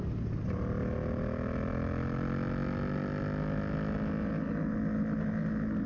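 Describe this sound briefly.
KTM 790 Duke's parallel-twin engine at speed through an old Yamaha R6 Akrapovic exhaust, its note climbing in pitch several times with a drop between each climb as the rider accelerates, rolls off or changes gear.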